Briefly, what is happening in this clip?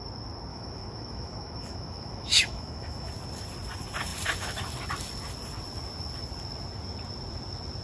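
Two corgis playing on a grass lawn, scuffling and panting.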